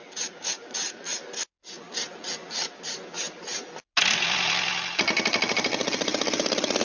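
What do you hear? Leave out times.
The small electric motor of a miniature DIY tractor's mesh drum fan running with a steady high whine, with a few short rushing swells.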